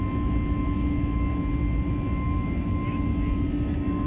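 Jet airliner cabin noise during the climb after takeoff: steady engine and airflow noise, a low drone with fainter high whines over it.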